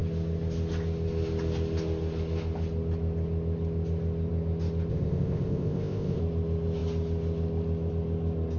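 Oil burner on a Buderus oil-fired boiler running: a steady motor-and-blower hum with a rapid low pulsing. Near the end its tone shifts and it drops slightly in level.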